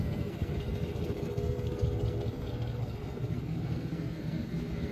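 A motor running steadily: a low rumble with a faint even hum above it.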